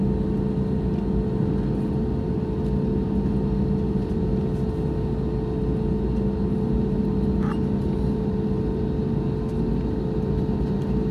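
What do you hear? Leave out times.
Steady cabin drone of an Airbus A321neo taxiing, heard inside the cabin.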